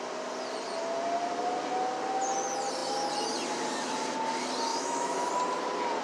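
City bus accelerating, heard from inside the cabin: a drivetrain whine climbs steadily in pitch over the engine and road noise, drops sharply about five and a half seconds in at a gear change, then starts climbing again.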